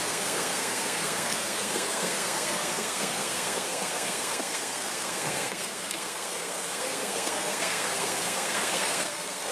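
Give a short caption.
A steady rush of running water, with a few faint taps of a kitchen knife slicing squid on a plastic cutting board.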